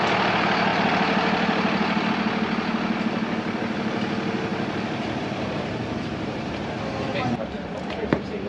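A large vehicle's engine running, a steady drone that slowly fades over about eight seconds. After that, quieter street sound with a few short voices and clicks.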